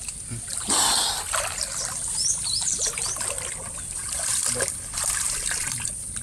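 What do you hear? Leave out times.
Shallow muddy water splashing, sloshing and trickling in scattered bursts as bare hands grope through it for fish.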